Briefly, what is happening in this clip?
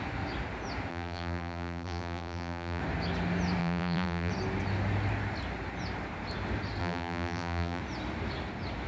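Mallard ducklings peeping faintly, a steady stream of short, high, falling peeps, over a low background rumble.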